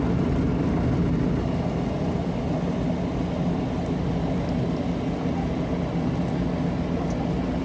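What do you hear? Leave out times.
JCB 540-140 Loadall telehandler's diesel engine running steadily, heard from the cab.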